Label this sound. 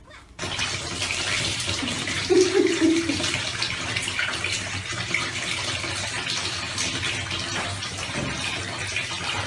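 bath tap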